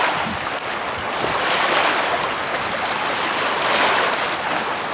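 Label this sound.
wind and waves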